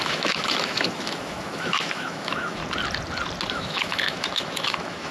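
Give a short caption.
Scattered small clicks and taps of hands handling a fishing rig and line on a kayak, over a steady wash of water and wind noise.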